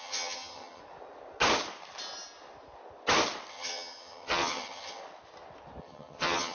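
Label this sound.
pistol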